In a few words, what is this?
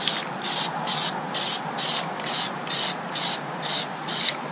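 spray paint can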